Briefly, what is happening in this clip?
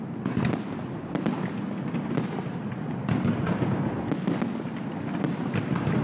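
Fireworks display.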